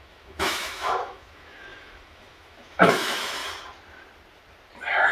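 A man breathing hard from exertion while straining against a towel: a sharp exhale about half a second in, a louder, longer breath out a little past the middle that carries a breathy "There", and another breath near the end.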